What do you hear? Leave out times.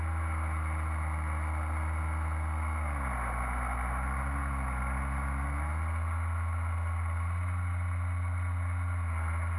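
Engine of a low-flying light aircraft running steadily.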